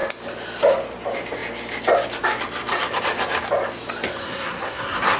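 Sashimi knife scraping along a sea bass fillet and the cutting board as the skin is cut away: a few separate rasping strokes, then a quicker run of short strokes.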